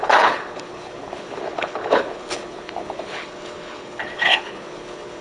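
Side cladding pieces of a skylight being slid under the head flashing: scattered scrapes and clicks of thin metal, the loudest a sharp scrape just under half a second in, with a softer rub near the end.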